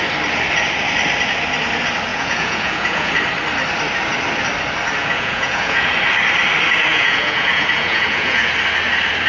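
HO scale model freight train rolling along the layout track: a steady rush of small metal wheels on rail with a thin steady whine, getting louder about five and a half seconds in as the cars pass close by.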